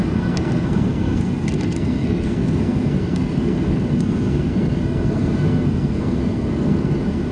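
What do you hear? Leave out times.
Cabin noise of an airliner taxiing.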